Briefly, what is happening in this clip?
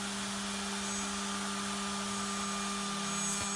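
SMT4X4-3500 four-spindle CNC mortise-and-tenon milling machine running, a spindle's disc cutter milling a wooden board. A steady hum underneath, with high whining tones that come and go several times.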